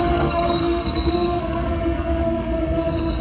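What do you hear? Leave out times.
Railroad crossing bell ringing steadily as a CN diesel-led freight train approaches.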